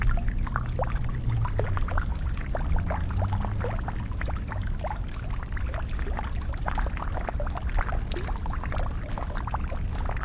Monserrate Sintra, Lisbon, water reservoir
water reservoir, forest, water dropping
Portugal